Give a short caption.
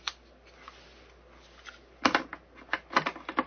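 AA and AAA batteries being pushed into the slots of a hard plastic KIWIFOTOS battery storage case and knocking against one another.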